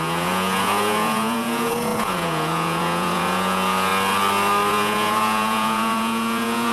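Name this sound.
car engine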